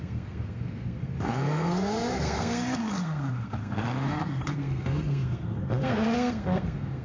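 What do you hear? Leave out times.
Drift car engines running at high revs, their pitch sweeping up and down as the throttle is worked through the slides.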